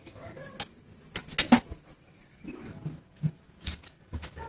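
Scattered light clicks and scrapes of hand-held filler spreaders being wiped and knocked against each other, the sharpest click a little under two seconds in.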